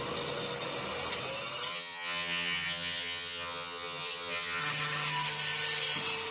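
Holztek CNC horizontal drilling machine with its bit cutting a slot into the edge of a wooden door stile: a steady rasp of wood being cut, with a steady motor hum that comes in about one and a half seconds in.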